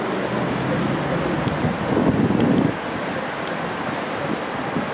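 Siemens Combino tram running slowly along the street, heard from inside the car as a steady rumble and hiss. It swells for about a second around two seconds in, then drops back suddenly.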